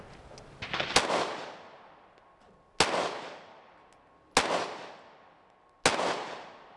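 Glock 43X 9mm pistol firing five aimed shots, about one and a half seconds apart, each trailing off in a long echo.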